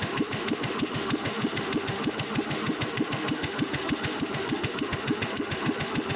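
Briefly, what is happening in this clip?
1957 Cushman Husky single-cylinder engine idling with a slow, even beat of firing pulses.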